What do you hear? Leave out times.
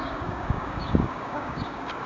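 Outdoor ambience by a canal: a steady hiss with faint high chirps recurring throughout, and a few soft thumps of footsteps and camera handling.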